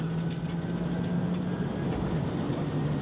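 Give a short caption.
Subaru Impreza N4 rally car's turbocharged flat-four engine heard from inside the cabin at racing speed, revs climbing and dropping again and again through gear changes, with short lifts off the throttle.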